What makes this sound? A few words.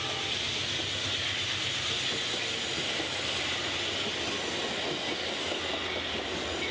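train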